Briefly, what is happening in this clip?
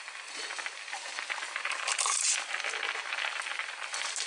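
Creamy mala tteokbokki sauce simmering in a frying pan, a steady crackling bubble-hiss.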